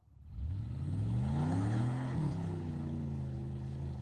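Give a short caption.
Dodge 1500 pickup's engine revving hard in three long surges, each climbing, wavering and dropping back, with quieter lulls between, as the truck strains to drag a car on a tow rope.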